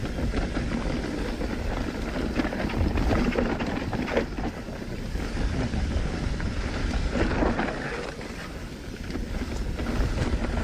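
Enduro mountain bike riding fast down a dirt forest trail: wind buffeting the helmet-mounted microphone over the rumble of the tyres on dirt, with the bike clattering and knocking over bumps and roots throughout.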